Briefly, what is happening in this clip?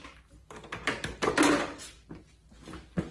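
Small plastic toy pieces being handled and sorted.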